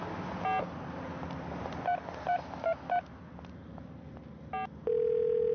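Telephone keypad beeping as a number is dialled: six short beeps, four of them in quick succession, then a steady phone line tone of just over a second, all over a low steady background hum. The tone cuts off with a sudden hit near the end.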